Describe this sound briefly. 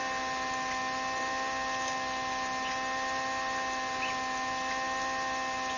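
Steady electrical hum of an egg incubator, several held tones at once.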